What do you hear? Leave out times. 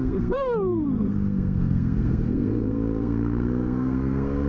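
Bajaj Pulsar NS200's single-cylinder engine running steadily under way.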